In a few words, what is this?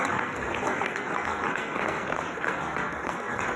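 applause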